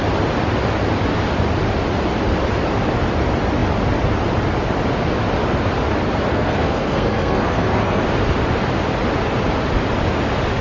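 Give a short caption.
Ocean surf breaking and washing among rocks below sea cliffs: a steady rushing wash with a low rumble underneath.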